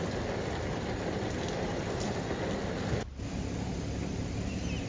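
Steady rain falling on a wet street. About three seconds in it cuts to a different steady rush of wind with a faint low hum.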